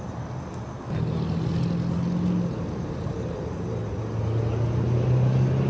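A motor vehicle engine running with a steady low hum that gets louder about a second in, then carries on at a slightly lower pitch.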